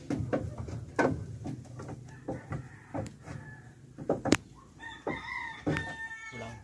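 Irregular knocks and taps from work on the wooden boat plank and its clamps, the sharpest about four and a half seconds in. About five seconds in, a rooster crows for roughly two seconds.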